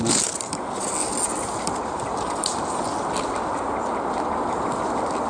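Crackling and rustling of twigs and leaves for about the first half-second as a camera on an extended tripod is handled among the branches, then a steady low hiss of background for the rest.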